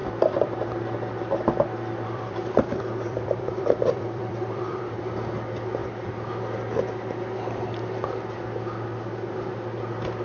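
Small clicks and taps of thin laser-cut bamboo panels being fitted together at their finger joints and pressed into place, mostly in the first four or five seconds. A steady low hum from the shop runs underneath.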